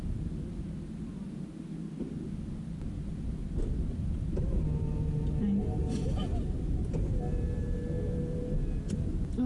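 Car engine idling, heard from inside the cabin as a steady low rumble, with a sharp click about three and a half seconds in and another just before the end.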